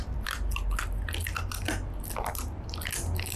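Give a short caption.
A Shiba Inu chewing dried chicken jerky, with many irregular crunches and bites.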